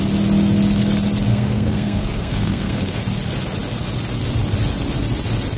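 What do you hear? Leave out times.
In-cabin sound of a 2014 VW Golf VII R's turbocharged 2.0-litre four-cylinder driven hard on a wet track, over a steady hiss of heavy rain and tyre spray.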